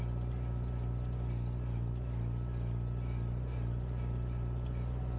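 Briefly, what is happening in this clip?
Tractor diesel engine running steadily under load as it pulls a rotary hoe, heard close up from the bonnet, with faint irregular clicking above the engine note.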